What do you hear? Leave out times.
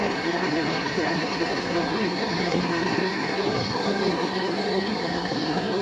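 Gas torch burning with a steady hiss, its flame held on a soldered copper water-line joint to melt the solder so the fitting can be pulled apart.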